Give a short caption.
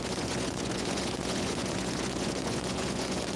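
Vintage open-cockpit biplane's radial engine and propeller running steadily in cruise, a constant drone with wind rushing and buffeting over the open cockpit.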